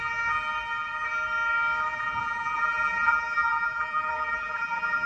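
Several police car sirens sounding together, a loud, dense chord of steady overlapping tones with small shifts where individual sirens change note.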